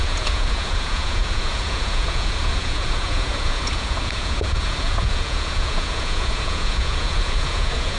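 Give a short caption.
Steady forest ambience on a handheld camera microphone: an even hiss over a wavering low rumble of wind and handling.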